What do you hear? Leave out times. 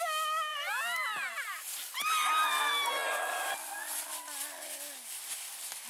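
Several people screaming in high, gliding shrieks.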